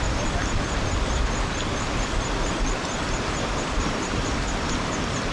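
Steady rush of flowing creek water, with uneven low wind rumble on the microphone.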